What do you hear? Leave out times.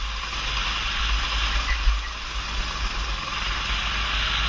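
Go-kart engine running on track, its pitch rising and falling as the throttle is worked through the corners, under a heavy low rumble of wind on the kart-mounted camera's microphone.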